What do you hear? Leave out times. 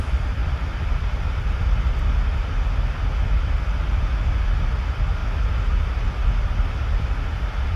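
Steady low rumble of background noise from an open microphone on a video call.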